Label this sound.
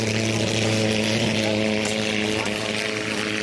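boat engine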